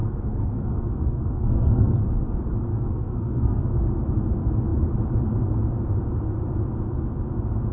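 Steady low rumble of a car driving along at road speed, heard from inside the cabin: tyre and engine noise.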